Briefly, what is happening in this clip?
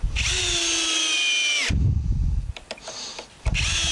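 Cordless drill driving wood screws into western red cedar boards.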